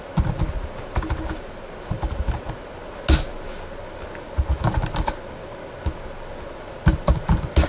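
Computer keyboard typing in irregular bursts of keystrokes with short pauses between them, and one much louder key strike about three seconds in.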